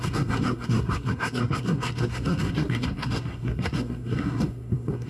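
A coin scraping the scratch-off coating from a paper lottery ticket in quick, repeated short strokes, easing off briefly near the end.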